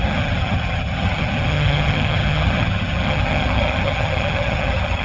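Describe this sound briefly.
Road noise from beneath a Jeep Wrangler LJ Rubicon on the move: a steady rumble of tyres and running gear, with wind buffeting the microphone.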